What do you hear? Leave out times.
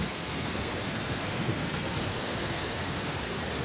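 Waterfall in heavy flood after rain: a dense, steady rush of falling water pounding into the pool below.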